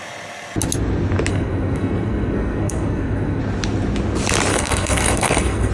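Two sharp clicks about half a second in, then a plastic food packet crinkling as it is handled, loudest for about a second near the end.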